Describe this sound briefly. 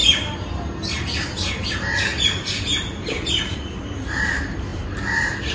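Several birds calling: a rapid run of short chirps with a few longer, harsher calls mixed in, over a low steady background rumble.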